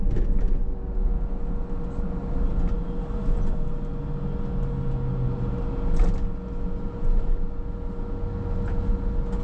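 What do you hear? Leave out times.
Škoda 27Tr trolleybus on the move: a low rumble of road and body noise with a steady electric whine from its traction and auxiliary equipment.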